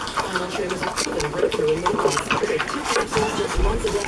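A dog eating fast from a plastic slow-feeder bowl, with about three sharp clicks against the bowl. Faint voices talk in the background.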